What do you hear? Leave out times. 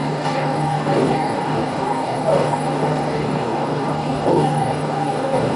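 Machinery running steadily while chopped straw moves through it, with a constant hum and scattered knocks and rattles.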